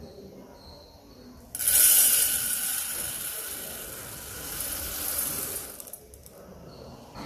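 Dry rice grains poured from a glass cup into a stainless steel bowl: a rushing patter of grains striking the metal. It starts suddenly about two seconds in and tails off about six seconds in.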